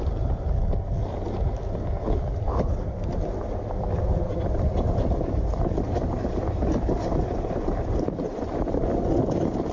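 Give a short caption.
Suzuki dirt bike engine running as it rides over a rocky gravel trail, heard from a helmet camera with wind rush and rattling clatter from the rough ground.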